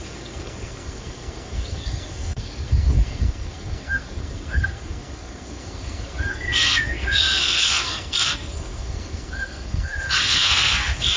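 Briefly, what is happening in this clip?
Birds calling in eucalypt bushland: many short, repeated chirps, often in pairs, with several louder harsh calls between them. A low wind rumble on the microphone runs underneath.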